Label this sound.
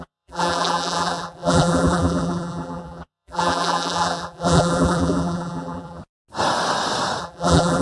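breathing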